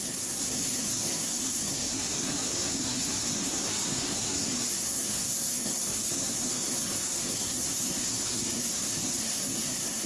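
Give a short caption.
Steady, unbroken machinery drone with a low hum from a running belt conveyor.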